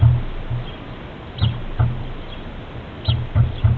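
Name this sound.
sparrow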